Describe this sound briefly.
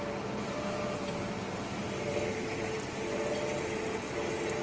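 Steady industrial machinery noise: a constant mechanical hum with a dense rushing noise and a few tones that pulse on and off in a repeating pattern.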